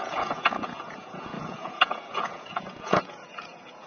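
Irregular thuds and sharp knocks from play on a rugby field, such as footfalls on turf and contact, with the two loudest knocks about two and three seconds in.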